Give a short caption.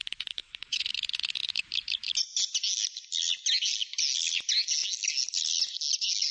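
Edible-nest swiftlet calls in a swiftlet-house lure recording.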